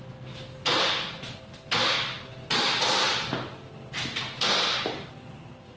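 About four sharp knocks, each dying away over about a second, as the platform cart is handled and set down to be weighed.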